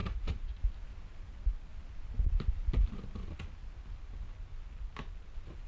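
Cardboard box being cut open and its flaps pulled up: scattered scrapes, clicks and knocks of a blade on packing tape and cardboard, with a few low thumps about two seconds in.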